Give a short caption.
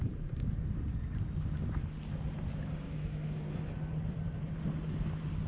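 Wind buffeting the microphone over open water, with a low steady hum that shifts in pitch now and then.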